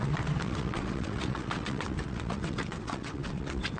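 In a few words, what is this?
footsteps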